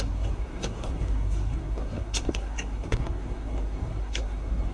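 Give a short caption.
Close-miked chewing and crunching of crispy fried wonton dipped in chili sauce, with many sharp wet mouth clicks.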